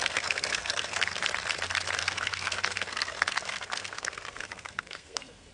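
Audience applauding, the clapping gradually dying away toward the end.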